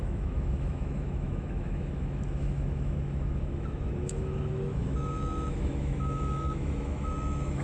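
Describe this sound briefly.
Diesel engine of a heavy construction vehicle running steadily.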